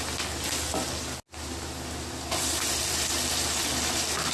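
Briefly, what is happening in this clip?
Onions and ground coconut masala frying in oil in a metal kadai, stirred with a wooden spatula that scrapes and taps against the pan.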